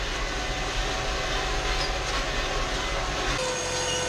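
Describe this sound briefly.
Tractor engine running steadily under load while driving a disc mower, heard from inside the cab.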